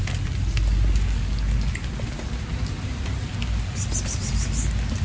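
Outdoor ambience: a steady low rumble and even hiss with scattered faint ticks, and a brief run of rapid, high-pitched chirps about four seconds in.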